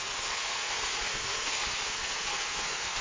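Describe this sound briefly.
Vertical high-speed film slitter-rewinder running at speed, with film winding onto the rewind shafts: a steady, even running noise that holds without change.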